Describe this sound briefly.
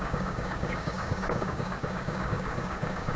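A small wooden fishing boat's engine running with a steady low, rapidly knocking rumble.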